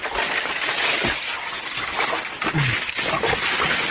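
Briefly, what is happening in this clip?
Dry twigs and branches crackling and rustling as brush is pushed and handled, with many small snaps throughout.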